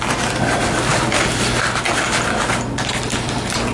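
Rustling and crinkling of a bag and the gear packed in it being rummaged through by hand, with scattered small clicks and scrapes.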